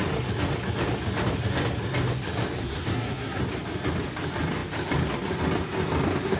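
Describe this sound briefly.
Washing machine motor belt-driving a tumble dryer drum, starting up with two knocks.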